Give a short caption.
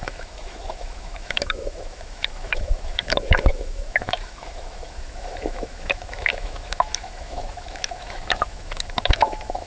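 Water heard through a submerged camera in shallow water.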